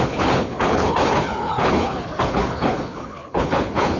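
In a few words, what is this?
wrestling impacts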